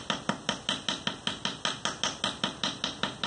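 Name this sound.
clay paddling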